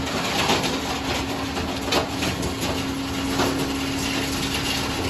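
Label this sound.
truck engine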